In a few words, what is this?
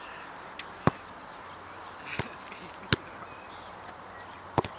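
football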